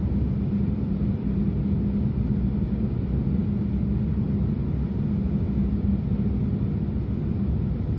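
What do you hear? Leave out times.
Embraer E195-E2's Pratt & Whitney PW1900G geared turbofan running at idle, heard from inside the cabin as a steady low drone with a constant hum.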